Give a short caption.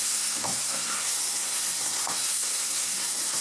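Onions and chopped tomatoes sizzling in hot oil in a non-stick pan, with a spatula stirring and scraping against the pan in scattered clicks.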